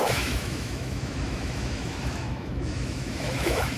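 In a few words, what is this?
lake waves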